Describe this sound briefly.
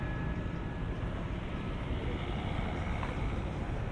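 Steady city street traffic noise with a low rumble.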